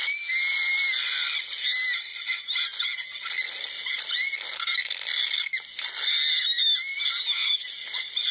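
Three young women screaming and squealing in high-pitched shrieks, nearly without a break, while being flung about on a bungee ball ride.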